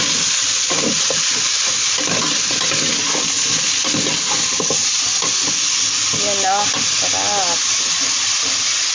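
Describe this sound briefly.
Raw chicken feet sizzling in hot oil with sautéed garlic and onion in a metal pot, a steady frying hiss, while a metal spatula stirs them with frequent scrapes and knocks against the pot. The feet are being seared before the soy sauce and other adobo ingredients go in.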